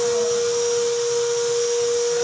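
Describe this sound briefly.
Workshop machinery running: a steady, unwavering whine over a constant hiss.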